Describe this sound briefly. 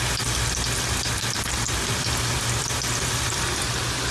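Samosas deep-frying in a kadai of hot oil: a steady sizzle with scattered small crackles and pops, over a low steady hum.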